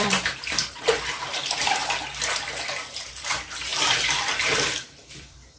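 Rinse water sloshing and splashing in a twin-tub washing machine as wet laundry is rinsed, stopping suddenly about five seconds in. The rinse water has no suds left.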